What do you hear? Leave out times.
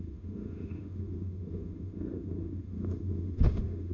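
Young black-and-white kitten purring, a steady low rumble, while being stroked.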